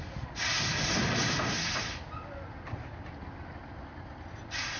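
Ruston steam navvy's steam engine letting off steam: a hissing blast about half a second in that lasts about a second and a half, and a short second blast near the end, over a steady low mechanical rumble.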